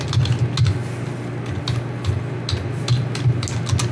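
Typing on a computer keyboard: irregular runs of faint key clicks, thickest in the first second and again around three seconds in.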